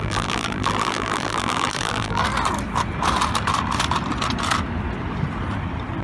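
A child's small bike with stabiliser wheels rattling and clicking as it rolls over the pavement, a rapid clatter that drops away about four and a half seconds in as the bike moves onto grass.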